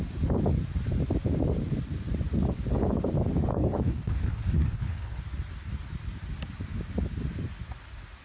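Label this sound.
wind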